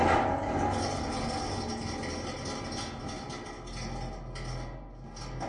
Contact mic on metal chair 3
Contact mic on metal chair 1
metal, contact-mic, scratch